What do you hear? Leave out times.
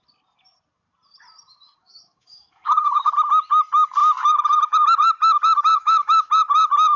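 Zebra dove (perkutut) singing its rapid rolling coo.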